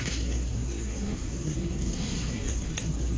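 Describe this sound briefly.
A steady low rumble, with a couple of brief splashes as a hand grabs a snakehead fish wriggling in shallow muddy water.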